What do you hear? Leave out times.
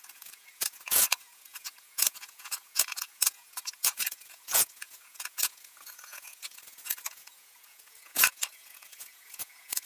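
Pallet-wood boards and battens being set down, shifted and slid on a work table: irregular wooden knocks and clacks.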